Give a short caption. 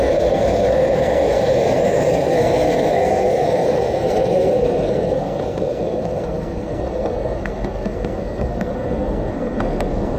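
A 16 mm scale live steam model train running past on garden track.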